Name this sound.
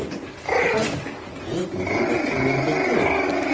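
dog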